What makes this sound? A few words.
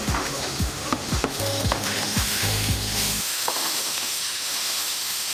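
frying food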